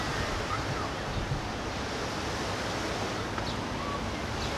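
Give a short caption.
Steady outdoor harbour ambience: an even rushing noise with a faint low hum underneath and scattered faint high ticks.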